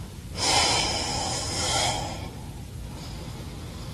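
A woman's long, soft audible breath, lasting about two seconds from about half a second in.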